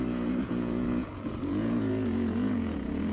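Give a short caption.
Two-stroke dirt bike engine revving up and down continuously under load. This is typical of a slow, low-gear trail section where the rider thinks he was slipping the clutch.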